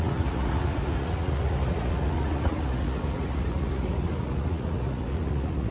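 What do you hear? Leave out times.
Diesel semi-truck engines idling, a steady low rumble with a faint constant hum above it.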